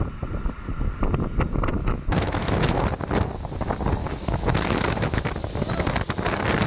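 Wind buffeting the microphone with the rushing hiss of snow tubes sliding fast over packed snow, in irregular gusts.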